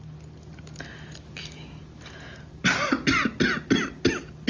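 A rapid fit of about seven coughs, roughly three a second, starting nearly three seconds in.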